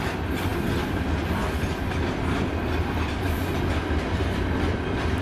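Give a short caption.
Freight train of covered hopper wagons rolling past: a steady rumble of steel wheels on rail with a continuous clickety-clack of wheels over rail joints, and a faint steady high whine from the wheels.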